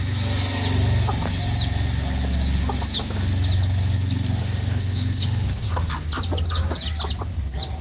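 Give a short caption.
Young chickens peeping and clucking: a steady stream of quick, high, downward peeps, with wing flaps and sharp knocks now and then.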